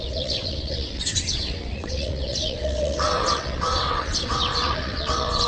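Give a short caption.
Birds calling: many short, high chirps and twitters throughout.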